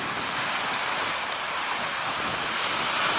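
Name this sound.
sea waves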